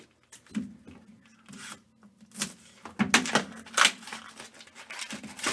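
Trading cards in rigid plastic holders and card boxes being handled on a table: irregular short clacks and brief rustles.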